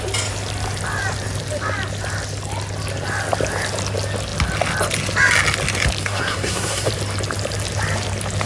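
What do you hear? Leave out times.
Fish curry bubbling in a clay pot over a wood fire, with scattered clicks as the pot is handled and birds calling in the background.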